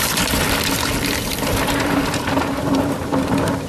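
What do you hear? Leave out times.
Pivot Mach 5.7 Carbon mountain bike ridden on a leaf-covered dirt trail: tyres rolling and crunching over the ground, with scattered sharp clicks and rattles.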